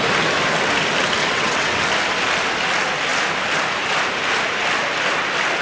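Tennis stadium crowd applauding steadily.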